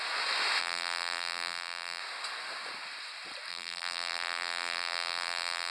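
Small waves washing in on the beach and drawing back, in two swells: a gentle one about a second in and a louder one near the five-second mark.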